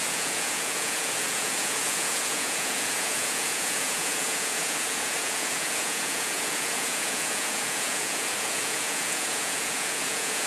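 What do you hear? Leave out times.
Small waterfall pouring into a rock pool: a steady, unbroken rush of falling water.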